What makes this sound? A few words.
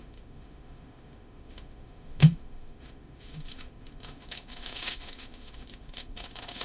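plastic sleeve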